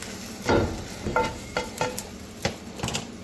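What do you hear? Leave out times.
A silicone spatula working an omelet in a nonstick frying pan, with light taps on the pan over a faint sizzle.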